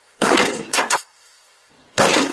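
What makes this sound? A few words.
pistol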